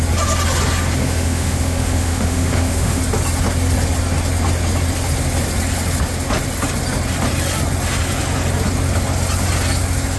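A narrow-gauge passenger train heard from inside an open coach: a steady low rumble of the train running, with scattered, irregular clicks and knocks from the wheels on the track and the rattling coach.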